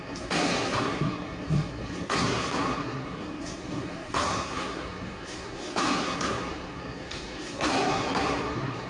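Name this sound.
badminton racket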